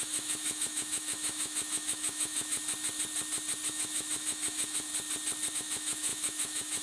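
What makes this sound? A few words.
LEGO vacuum engine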